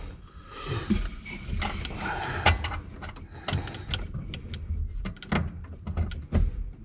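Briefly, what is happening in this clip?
Scattered metallic clicks and knocks with rustling as a bolt is worked by hand into a clutch pedal bracket up under a truck's dash. The top bolt is stubborn and fighting going in.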